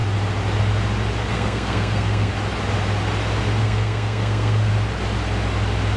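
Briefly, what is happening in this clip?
Amphibious vehicle's engine running with a steady low drone while it sits on a ship's flooded well-deck ramp, over the wash of sea water surging around it.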